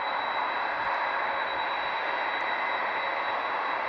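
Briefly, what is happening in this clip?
Four jet engines of a Boeing 747-400F freighter at high power as it rolls along a wet runway.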